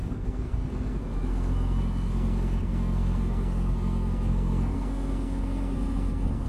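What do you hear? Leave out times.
JCB 3DX backhoe loader's diesel engine running under load as it works the backhoe hydraulics.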